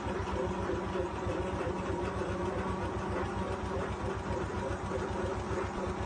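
Farm machinery running under power: a steady engine drone with a fast, even low pulse, dropping out for an instant near the end.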